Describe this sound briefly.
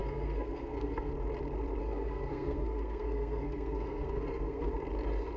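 Steady wind rush and road rumble picked up by a bicycle-mounted camera while riding along a paved road.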